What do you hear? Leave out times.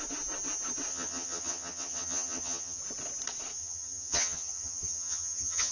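Dry branches cracking and knocking as they are dragged and handled.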